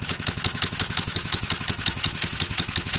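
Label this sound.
motorcycle engine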